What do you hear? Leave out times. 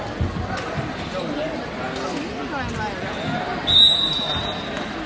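Gym crowd chatter and calls during a volleyball match.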